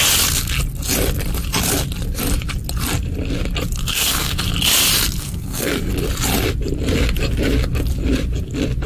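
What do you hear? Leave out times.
Close-miked eating: crunchy bites and chewing.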